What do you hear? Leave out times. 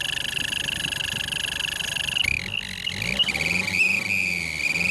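Homemade turbo-whistle made from a soda can clamped over a car's exhaust tailpipe, whistling loudly as the exhaust blows through it, its pitch rising and falling with the engine's revs over the engine running underneath.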